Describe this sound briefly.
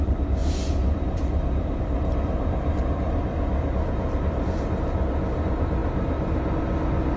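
Two ex-Conrail CSX diesel-electric locomotives idling: a steady low rumble with several steady hum tones above it, growing gradually louder.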